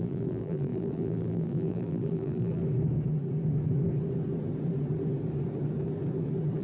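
Steady cabin noise of a jet airliner in cruise, heard from a window seat: an even rush of airflow with a low, constant engine hum underneath.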